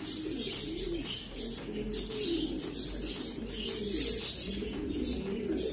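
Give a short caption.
Racing pigeons cooing over and over in low, wavering calls, with short high chirps and ticks scattered throughout.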